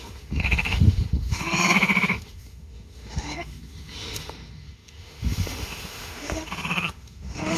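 Sheep bleating several times in short calls, from a young ewe and her newborn lamb.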